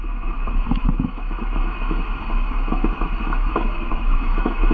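Mountain bike riding fast down a dirt woodland trail, as heard by a camera on the rider or bike: a steady, loud rumble of tyres on the ground and wind buffeting the microphone, broken by frequent knocks and rattles from the bike over bumps.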